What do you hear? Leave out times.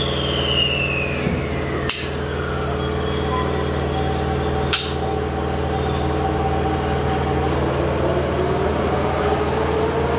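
A Toei 5300 series subway train pulls out of the station.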